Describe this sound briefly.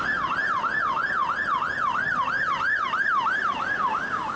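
Emergency vehicle sirens.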